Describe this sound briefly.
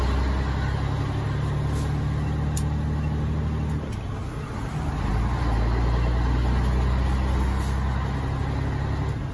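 Scania truck's diesel engine heard from inside the cab, pulling hard under load.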